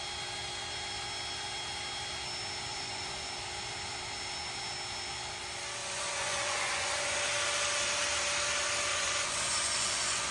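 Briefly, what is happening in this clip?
Small corded angle grinder with a wire wheel scouring rusty steel.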